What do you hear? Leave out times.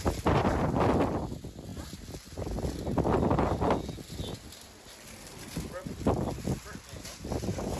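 Gusty wind buffeting the microphone in loud, uneven bursts, with indistinct voices underneath.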